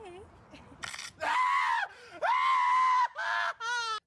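A young man screaming, as if in pain from a neck cramp: two long, high-pitched held screams, then shorter cries near the end.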